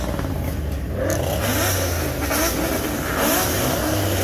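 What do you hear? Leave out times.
Several car engines, Camaros, revving over and over, their pitch rising and falling again and again over a steady din of other running engines.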